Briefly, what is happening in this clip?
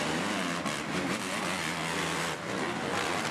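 Several motocross bikes' engines revving hard and changing pitch as they race through a muddy corner, many engines overlapping.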